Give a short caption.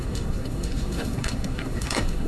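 Sharp clicks and clatter of a plastic screwdriver bit case and bit driver being handled and set down on the metal computer case.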